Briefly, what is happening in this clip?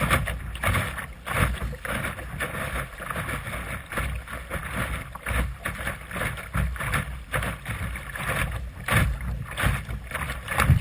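Choppy water splashing and slapping against the bow of a Sunfish sailboat's hull as it sails, in irregular bursts, with wind rumbling on the microphone.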